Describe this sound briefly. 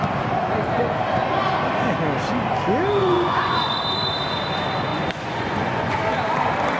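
Youth basketball game in a gym hall: the ball bouncing on the hardwood court under steady spectator chatter, with a few short high squeaks.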